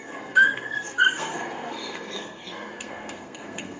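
Greyhound giving two short, high-pitched whines, about half a second and a second in.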